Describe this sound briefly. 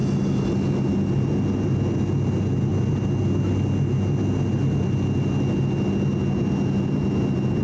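Cabin drone of an ATR42-600 turboprop in flight: its Pratt & Whitney PW127 engines and six-blade propellers running steadily, a deep even hum with a thin high whine above it.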